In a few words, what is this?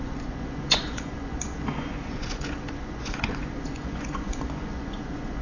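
computer mouse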